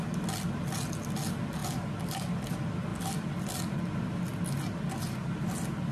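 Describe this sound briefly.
Kitchen knife chopping celery on a plastic cutting board.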